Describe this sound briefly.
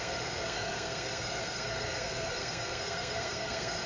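K40 CO2 laser cutter running an engraving pass: a loud, steady whir and hiss of its fans and air pump, with a few steady high tones over it.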